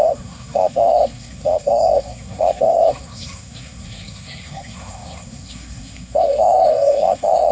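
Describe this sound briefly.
Spotted dove cooing.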